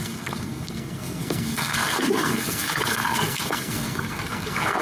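Shallow muddy floodwater sloshing and splashing around the legs of a person wading. There are louder splashes about two seconds in and again near the end.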